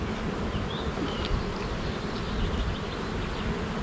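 Honeybees buzzing steadily around an opened hive, its frames crowded with bees.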